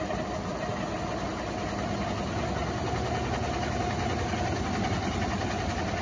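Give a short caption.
Electrolux Turbo 15.2 kg top-loading washing machine (LTC15) running through its wash cycle, the motor and drum going steadily.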